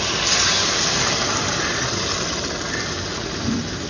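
Water poured into a hot wok of fried rohu fish pieces and masala, hissing and sizzling as it hits the oil, loudest in the first second or so and then settling to a steady sizzle.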